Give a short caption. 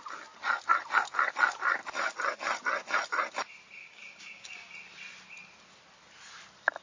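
Quick rhythmic scraping and crunching of a stone pestle (nora) rocked over a flat stone grinding slab (shil), grinding whole spices such as coriander and cumin by hand, in long runs of strokes. In a quieter stretch later on there is a brief steady high tone and a short rising sweep.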